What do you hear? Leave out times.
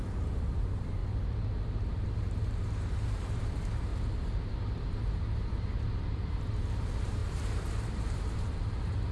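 Steady low rumble of a small boat under way, with rushing water and wind on the microphone that swell now and then.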